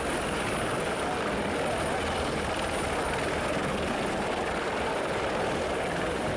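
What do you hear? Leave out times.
Several Eurocopter EC120 Colibri helicopters hovering low together, a steady mix of rotor and turbine noise.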